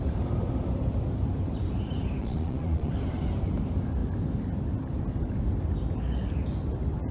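Woodland insects droning in one steady high-pitched tone, with a few short chirps and a low rumble underneath.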